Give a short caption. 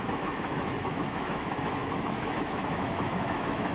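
MEMU electric passenger train running past on the line.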